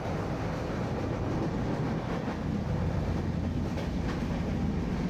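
Passenger train running along the track, heard from the carriage's open door vestibule: a loud, steady rumble of the wheels on the rails with a few faint clicks.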